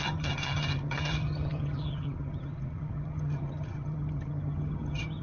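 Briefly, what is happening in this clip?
Cat licking and eating from a metal dish: scattered clinks, each with a short ring of the dish.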